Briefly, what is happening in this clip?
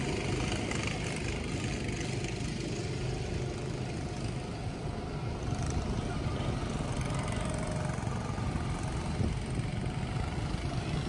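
Small go-kart engines running steadily as karts lap the track.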